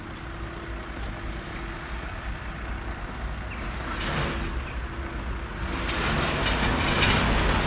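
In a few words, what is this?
van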